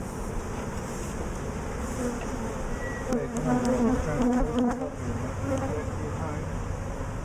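Honeybees from a package of Italian bees buzzing in a mass around an open top bar hive, with one sharp knock a little over a third of the way in. Just after the knock, individual bees buzz louder and closer for about a second and a half.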